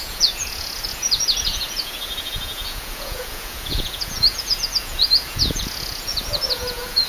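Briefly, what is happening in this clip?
Dawn chorus of songbirds: many short, high, repeated trilling phrases overlapping throughout. Several bursts of low rumble on the microphone come and go and are the loudest thing at times.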